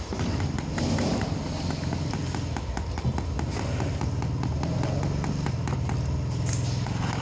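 Hand sledge striking a steel chisel, chipping into the masonry at the base of a wall in a fast, even series of sharp metallic blows, several a second.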